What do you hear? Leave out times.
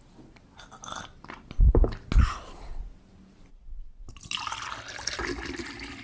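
A person drinking from a plastic water bottle: gulps and water sloshing in the bottle.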